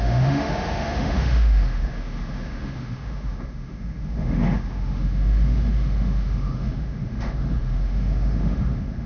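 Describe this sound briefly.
Wind gusting through a car's open windows and buffeting the microphone: an uneven low rumble.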